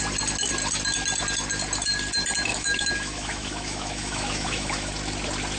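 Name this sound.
spoon stirring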